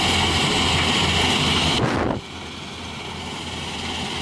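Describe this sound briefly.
Heavy diesel machinery running steadily: a Tata Hitachi 200 excavator working beside a tracked gravel screening plant.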